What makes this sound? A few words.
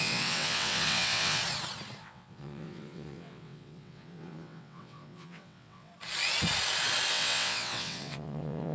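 electric drill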